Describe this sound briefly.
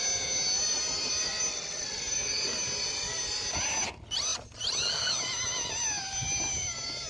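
Electric motors and gear drivetrains of RC rock-crawler trucks whining as they crawl up rock, the pitch wavering up and down with the throttle.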